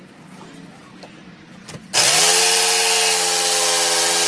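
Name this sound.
jigsaw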